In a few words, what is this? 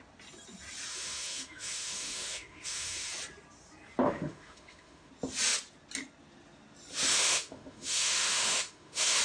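compressed air can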